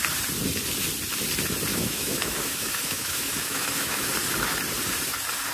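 Skis gliding over packed snow: a steady sliding hiss, with a low fluttering rumble underneath.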